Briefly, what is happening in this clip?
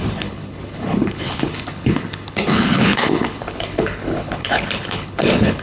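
Cardboard box being unpacked by hand: flaps scraping as they are folded back, a utility knife slicing cardboard and a sheet of paper rustling, in irregular short scrapes and rustles.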